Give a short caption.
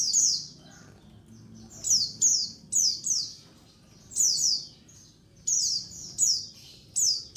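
Female white-eye (pleci) calling noisily.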